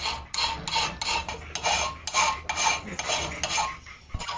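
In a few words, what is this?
bench grinder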